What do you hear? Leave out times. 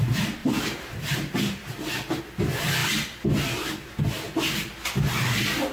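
Irregular paper rustling, rubbing and light knocks as a self-adhesive wallpaper sheet is pressed and smoothed onto a ceiling by hand.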